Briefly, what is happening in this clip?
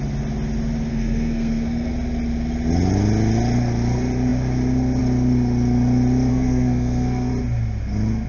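Chevrolet Niva's engine pulling at low speed through mud ruts.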